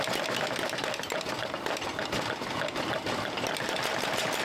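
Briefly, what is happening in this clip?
Light metallic clinks of tongs shifting iron in the coal forge.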